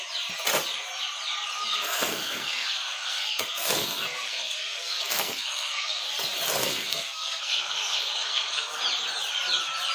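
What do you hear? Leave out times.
A large flock of laying hens clucking and chattering in a steady din.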